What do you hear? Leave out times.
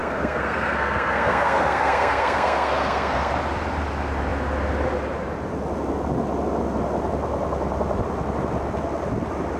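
Firefighting aircraft flying low overhead, over a steady low rumble.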